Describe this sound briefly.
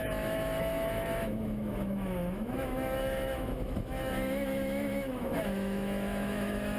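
Honda Civic rally car's engine heard from inside the cabin, running hard at high revs.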